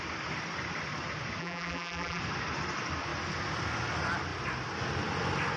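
Steady engine drone with a constant hiss, unchanging in level.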